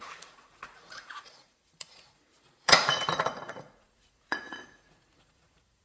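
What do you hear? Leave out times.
Chrome knock-off hub nut being fitted to a wire wheel: soft scuffs and light clinks.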